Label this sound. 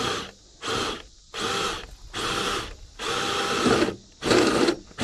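power drill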